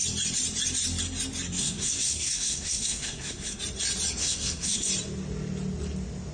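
A hand file or rasp scraping in quick, even back-and-forth strokes that stop abruptly about five seconds in.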